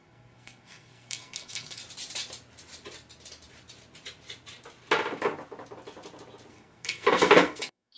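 French bulldog's claws clicking and scratching on loose white-painted wooden boards, with two louder clattering scrapes of the boards, about five seconds in and near the end.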